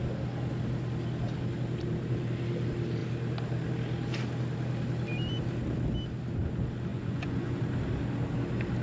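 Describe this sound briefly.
Bow-mounted electric trolling motor on a bass boat running with a steady low hum, with a few faint clicks scattered through it.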